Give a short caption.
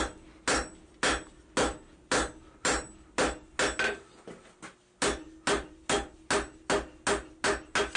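Hand hammer striking red-hot spring steel on an anvil, drawing the bar down to a flat taper.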